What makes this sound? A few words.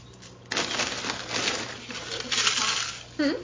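tortilla chips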